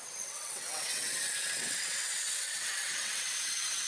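Twin jet engines of a jet-powered show truck running, a high whine over a steady rushing noise, the whine sliding slowly down in pitch.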